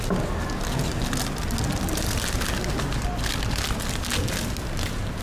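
Cellophane and plastic wrapping on offering baskets crinkling and rustling as they are handled, in short scattered bursts over a steady low room hum.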